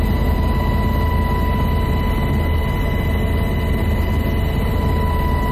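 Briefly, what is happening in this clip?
Helicopter engine and rotor noise heard from inside the cabin.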